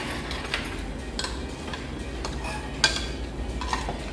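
Metal chopsticks and spoons clinking and tapping against bowls and dishes while eating: scattered light clicks, with one sharper clink about three seconds in.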